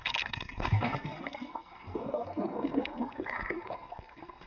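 Pool water splashing and bubbling around a swimming dog, heard with the camera under the water. There are two loud splashes, one at the start and one about half a second in, then a stretch of gurgling bubbles.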